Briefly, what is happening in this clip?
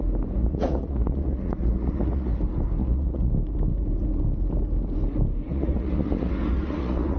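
Wind buffeting the microphone of a camera on a moving bicycle, a steady low rush of air at riding speed.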